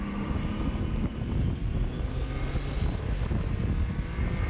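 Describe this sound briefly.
Triumph Daytona 660's inline three-cylinder engine pulling away.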